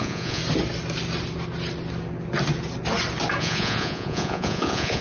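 Cardboard box being opened by hand: scattered rustles, scrapes and light knocks as the flaps are pulled apart and the inner lid lifted, over a faint low steady hum.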